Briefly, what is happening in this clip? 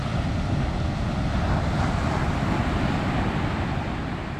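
Surf.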